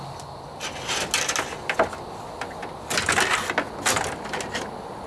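Fishfinder transducer cable being pulled by fish tape through a boat's wiring channel: irregular scraping and rustling in several pulls, loudest in the middle.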